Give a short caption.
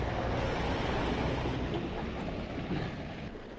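Mountain bike tyres rolling on a gravel road.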